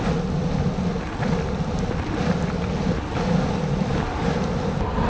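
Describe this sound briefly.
Longboard wheels rolling over pavement.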